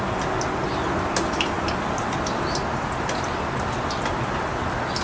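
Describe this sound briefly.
Steady rain falling: a constant hiss with irregular sharp taps of drops striking nearby surfaces.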